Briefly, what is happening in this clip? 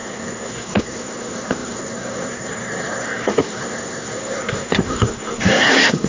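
Honeybees buzzing around the hive, with three short whirring bursts from a cordless screwdriver driving screws into the hive's wooden front.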